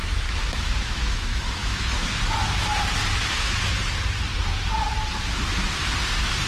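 Steady hiss with a low rumble under it, as from a camcorder's microphone picking up open-air background noise. A single click comes about half a second in, and two faint, short, falling whistle-like tones come later.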